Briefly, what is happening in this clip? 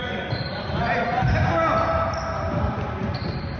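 Basketball game sounds in a large gym: the ball bouncing on the hardwood floor, sneakers squeaking in short high chirps, and players' voices calling out, with the echo of a big hall.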